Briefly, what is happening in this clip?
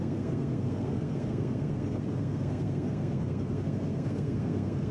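Cabin drone of an ATR 42-600 turboprop heard from a seat beside the propeller: a steady low hum from the propeller, with engine and airflow noise beneath it, unchanging while the plane descends through cloud on approach.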